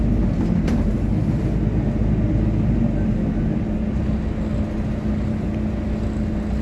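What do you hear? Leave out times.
Double-decker bus running along the road, heard from the upper deck.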